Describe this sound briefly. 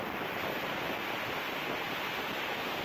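Steady rush of air buffeting the wing-mounted camera on a radio-controlled F9F-6 Cougar jet in flight, with the thin, high whine of its 100N-class model jet turbine.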